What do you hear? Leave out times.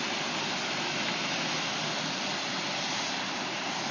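Busy city road traffic: double-decker buses and cars passing on a wet road, with steady tyre hiss and engine noise throughout.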